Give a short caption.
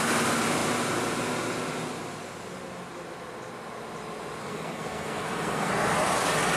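Road vehicles passing one after another.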